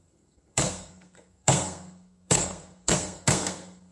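Small wooden mallet striking a hard chocolate-shell dessert ball on a tray: five sharp knocks, each ringing out briefly, the last two coming close together.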